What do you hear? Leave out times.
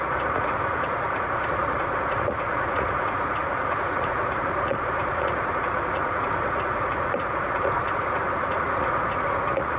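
Steady hum of a moving vehicle.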